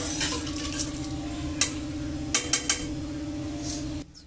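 Steel ladle stirring thick dal in a stainless steel pressure cooker, clinking and scraping against the pot several times over a steady hum. The sound cuts off suddenly shortly before the end.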